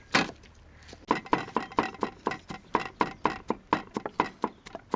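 Cleaver chopping garlic cloves on a thick wooden chopping block: one chop, then from about a second in a steady run of quick chops, about four a second.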